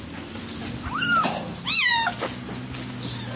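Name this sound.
kitten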